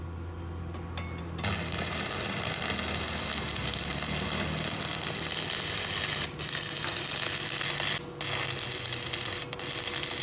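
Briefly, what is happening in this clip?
Stick (shielded metal arc) welding on a steel T-joint.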